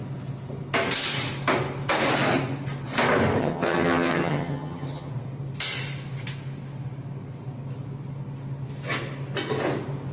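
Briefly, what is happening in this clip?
Steel hitch bar, clamps and locking pliers clanking and scraping against a steel welding table as they are moved and set in place.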